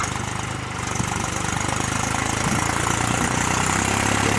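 Mahindra 275 DI tractor's diesel engine running steadily under load as it tries to pull a loaded stone trolley out of mud, growing a little louder in the second half.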